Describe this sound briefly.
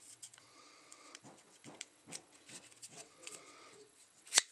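Handling noise of a North American Arms Black Widow .22 Magnum mini revolver being folded into and out of its plastic folding grip holster: scattered clicks and rubbing.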